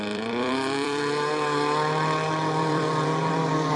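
Off-road vehicle engine revving hard: its pitch dips briefly at the start, then climbs and holds steady at high revs.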